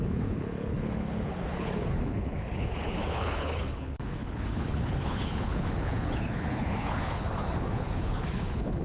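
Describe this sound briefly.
Steady wind and road noise from a camera at a moving Mitsubishi Pajero Sport's open sunroof.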